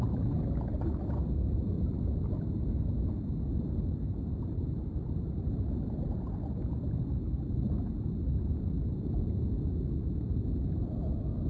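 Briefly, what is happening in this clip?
Deep underwater ambience: a steady low rumble of water with occasional gurgling bubbles.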